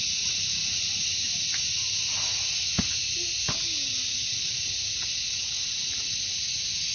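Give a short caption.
Steady high-pitched drone of insects filling the air, jumping abruptly louder or softer several times.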